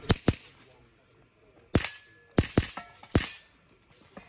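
Custom Battle Arms semi-automatic rifle in .22 LR firing six sharp shots: a quick pair, a single about a second and a half later, another quick pair, and a last single.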